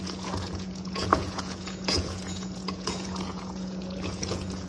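Wooden spoon stirring a thick, simmering chicken afritada stew of chicken, potato and carrot chunks in a pot, with a few light knocks of the spoon against the pot and a steady low hum underneath.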